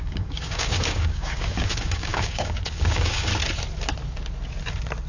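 Packaging being handled and crinkled while a wig is taken out: scattered rustles and small clicks over a steady low hum.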